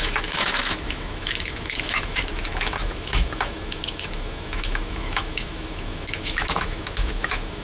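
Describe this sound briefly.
Plastic SA-profile keycaps clicking as they are handled and pressed onto the keyboard's switches, in scattered single clicks.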